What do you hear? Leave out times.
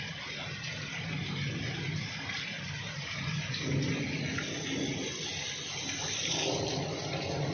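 Storm floodwater rushing down the street like a torrent, a steady rushing of water, with heavy rain or hail falling on it.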